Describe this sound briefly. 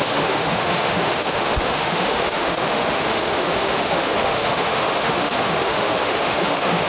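Steady rain in a thunderstorm.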